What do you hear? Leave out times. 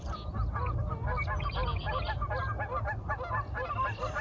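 A large flock of birds calling continuously, many calls overlapping into a constant chatter.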